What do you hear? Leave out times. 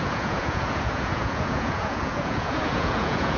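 Steady wash of surf and wind, an even rushing noise that holds at one level throughout.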